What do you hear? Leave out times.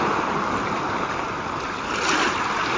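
Sea waves breaking on the shore.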